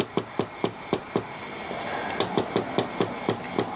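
Rotary channel selector knob on a Cobra 148 GTL CB radio clicking through its detents, about fourteen clicks. The clicks come in a quick run, pause for about a second, then come in another run, each click one channel step.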